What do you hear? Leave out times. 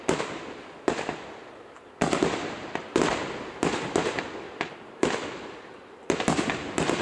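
Aerial fireworks display.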